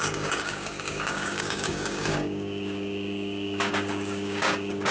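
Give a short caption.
Stick (MMA) welding with a Sealey 140XT AC arc welder: the electrode's arc crackles and sputters in irregular bursts over a steady low hum.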